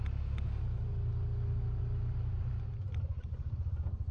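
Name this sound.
wind noise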